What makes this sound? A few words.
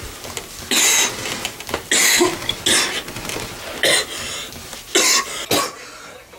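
cough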